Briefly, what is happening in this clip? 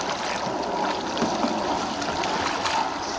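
Canoe paddles dipping and splashing in river water as open canoes are paddled along, with a steady wash of moving water and a few short sharp clicks.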